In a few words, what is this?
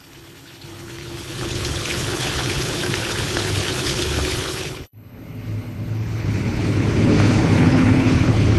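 frying oil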